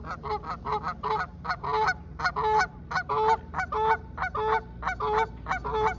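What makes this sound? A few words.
goose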